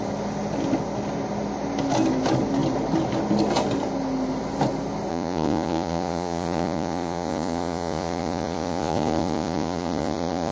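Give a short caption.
CASE 770 backhoe loader's diesel engine running while the rear backhoe digs soil, its note shifting between two pitches as the hydraulics take load.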